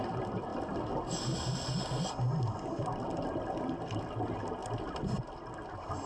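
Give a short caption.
Scuba breathing heard underwater.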